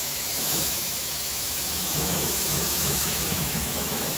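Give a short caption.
Pressure washer jet spraying water against a car's bodywork and wheel, a loud steady hiss.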